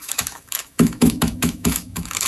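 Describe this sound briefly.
A glue stick being rubbed over paper on a tabletop.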